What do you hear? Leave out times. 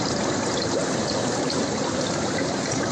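Water trickling and splashing into goldfish tanks: a steady running-water sound dotted with small drips.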